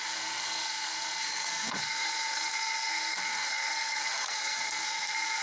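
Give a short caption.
Ultimaker 2 3D printer's fans running with a steady whine while the printer cools down. Over it come scattered sharp clicks and cracks as the finished print is worked loose from the glass bed.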